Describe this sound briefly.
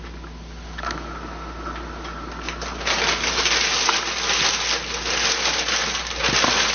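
A few light clicks and taps.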